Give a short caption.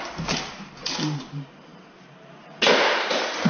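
Wooden kitchen wall cabinets being knocked and pried loose with a long bar during demolition: four loud bursts of banging.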